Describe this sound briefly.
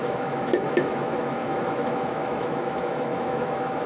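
Keisei AE100 express train running, heard from inside the passenger car: a steady rumble with a steady hum, and the weak air-conditioning blower running faintly.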